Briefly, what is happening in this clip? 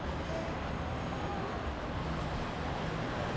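City street traffic: a steady wash of road noise.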